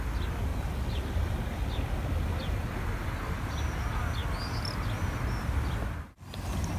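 Outdoor ambience: a steady low rumble with small birds chirping now and then in short, high calls. The sound cuts out briefly near the end.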